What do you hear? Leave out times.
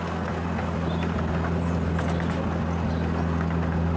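Steady engine drone of a 10.25-inch gauge miniature railway locomotive hauling the train, heard from the carriage just behind it, with occasional light clicks and rattles from the running train.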